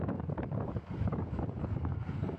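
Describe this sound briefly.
Wind buffeting the microphone outdoors: a loud, uneven rushing noise whose strength flickers from moment to moment.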